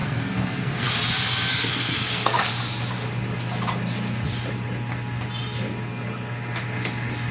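Cordless drill-driver running as it backs screws out of a plastic LED TV back cover, over a steady low hum.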